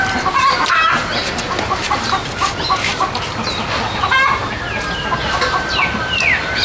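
Chickens clucking in short calls, with brief falling chirps of small birds and soft clicks of chewing.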